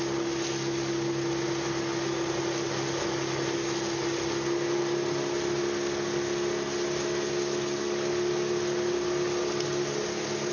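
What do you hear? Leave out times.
A motorboat's outboard engine running at a steady speed, with a constant hum of engine tones over a steady hiss of water and air.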